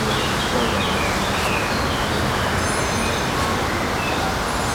Kapela, Nova Gorica, Slovenija - Pridiga
Sermon.
Recorded with Sony PCM-M10